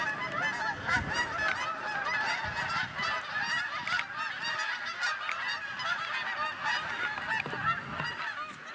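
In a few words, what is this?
goose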